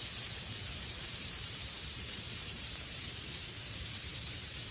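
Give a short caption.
Small fountain fireworks burning with a steady hiss.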